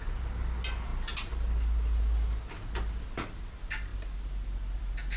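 A handful of sharp, irregular clicks and ticks from a bicycle brake cable and its housing being handled and threaded, over a steady low hum.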